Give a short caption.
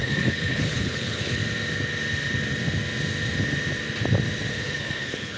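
Truck-mounted crane's diesel engine running steadily while holding a suspended house section, with a steady high whine over the engine.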